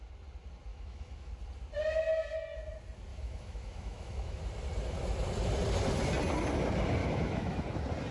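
Rebuilt West Country class steam locomotive 34046 Braunton sounds a short whistle blast about one and a half seconds in, lasting about a second. It then passes close by at speed with its train, the rush of engine and wheels on the rails growing to its loudest near the middle and staying loud to the end.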